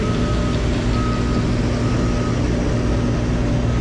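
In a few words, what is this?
backup alarm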